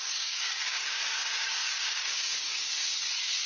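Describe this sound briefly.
Dry ice blasting gun blowing a steady, loud hiss of compressed air and dry ice pellets onto the wheel well and suspension to strip grime, its tone shifting a little now and then.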